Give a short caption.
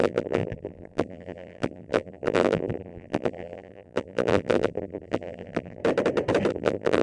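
Fireworks display firing at close range.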